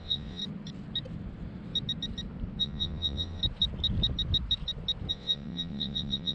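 Handheld metal-detecting pinpointer beeping rapidly, about six short high beeps a second with a brief pause about one and a half seconds in, signalling metal close to its tip in the dig hole. Wind rumbles on the microphone underneath.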